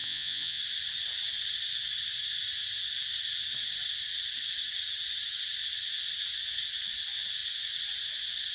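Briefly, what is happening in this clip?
Steady, unbroken high-pitched drone of an insect chorus.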